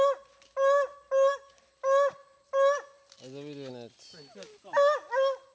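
Hunting dogs yelping: a run of high, even, pitched yelps about two a second, with a pause in the middle for a lower, longer call that falls in pitch.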